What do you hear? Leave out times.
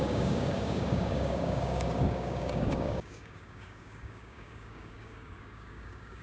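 Case IH tractor's diesel engine pulling a loaded maize-silage trailer, growing louder as it comes up the track and passes close by, its engine note shifting in pitch a few times.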